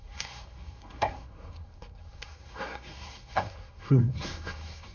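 Scattered clicks and knocks of a torque wrench on the oil drain plug as it is fitted and worked, with a louder thump about four seconds in.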